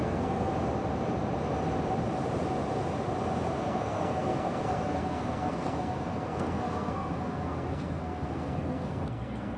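Steady city street noise of traffic, with a faint whine running through most of it and sinking slowly in pitch. The noise eases a little near the end.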